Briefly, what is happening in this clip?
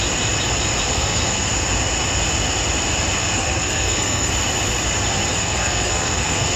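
Steady chorus of night insects chirring in several high bands throughout.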